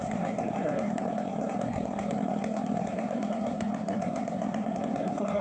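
Stihl 020AV two-stroke chainsaw idling steadily.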